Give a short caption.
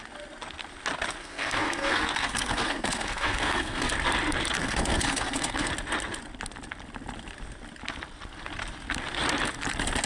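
Mountain bike ridden over a rocky dirt trail, heard from the rider's camera: tyres crunching over stones, the bike and camera mount rattling with many sharp knocks, and wind rumbling on the microphone.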